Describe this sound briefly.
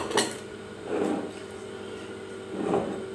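Plates and tableware clinking as they are handled on a dining table.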